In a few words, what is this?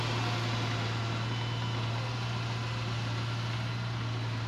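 bulldozer engine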